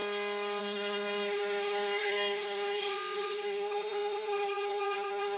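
Brushless electric motor and propeller of a Blade Theory Type W RC flying wing running at full power during a bench power test, a steady high whine with strong overtones. Near the end it is throttled off and spins down with a falling whine.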